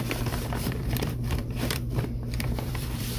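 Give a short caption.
Plastic dog-treat pouch crinkling and rustling as a hand rummages in it, in many short irregular crackles. A low steady hum runs underneath.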